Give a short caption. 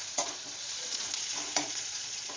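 Sliced onions and green chillies sizzling in hot mustard oil in an iron kadhai, frying toward golden brown. A metal spoon stirs them, scraping the pan, with four sharp clinks against the iron.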